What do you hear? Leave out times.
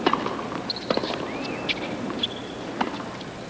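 Tennis rally on a hard court.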